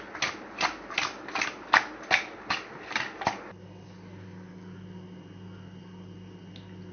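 A hand mixing raw river fish pieces with spice paste in a perforated steel bowl: a quick, even run of rubbing strokes, about three a second. They stop abruptly about three and a half seconds in, and a steady low hum takes over.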